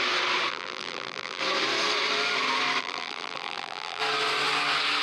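A pack of banger-racing cars running hard together, several engines revving at shifting pitches over a dense, steady wash of engine and tyre noise.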